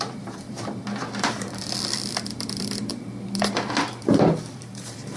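Handling noises of a plastic flower pot being turned in the hands while a hot glue gun is put to it: light knocks and rustles, with one louder knock about four seconds in.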